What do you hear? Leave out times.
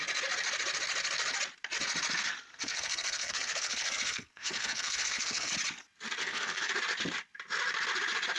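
Hand file rasping back and forth across a plastic-welded grille mounting tab, neatening the repair. Quick short strokes come first.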